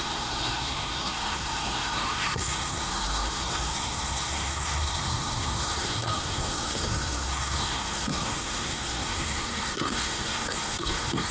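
Light clicks and knocks from handling a beach cart's plastic-hubbed wheels and metal frame as a wheel is fitted onto its axle: a few scattered ones, then a quick run of four near the end, over a steady hiss.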